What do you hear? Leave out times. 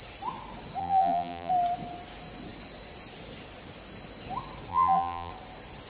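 A bird calls in clusters of short notes, each sliding down in pitch, in several bursts of two to four notes. A steady high-pitched insect chorus runs under it.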